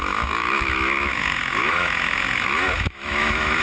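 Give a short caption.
Motocross bike engine at race pace, revving up and falling off again and again as the rider works the throttle through gears and corners, with several brief drops where the throttle is closed. Wind buffets the bike-mounted camera's microphone throughout.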